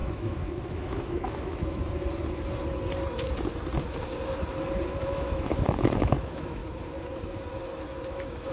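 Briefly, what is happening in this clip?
Bicycle rolling along a paved trail, heard through a phone mounted on its handlebar.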